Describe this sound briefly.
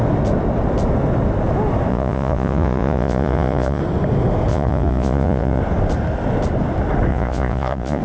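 A waterfall's water rushing, loud and steady, with scattered sharp clicks.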